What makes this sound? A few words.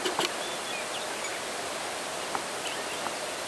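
turkey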